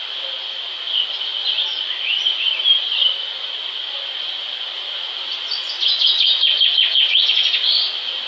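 Birds chirping over a steady high-pitched insect drone, with a short phrase of chirps about half a second in and a louder, rapid trill of notes a little past the middle.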